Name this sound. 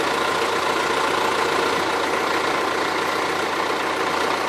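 backhoe engine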